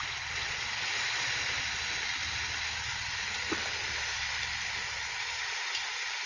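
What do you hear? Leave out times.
Raw mutton pieces sizzling in hot oil and masala in a kadai, a steady hiss.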